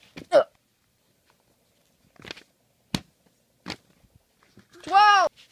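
A short vocal yelp, then three sharp taps or knocks as plush toys are handled on a table, then a loud, drawn-out vocal 'ooh' whose pitch rises and falls near the end.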